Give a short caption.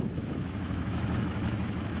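A Stearman PT-27 Kaydet's seven-cylinder Continental radial engine running steadily at low power on the ground, propeller turning. The note dips briefly a few times.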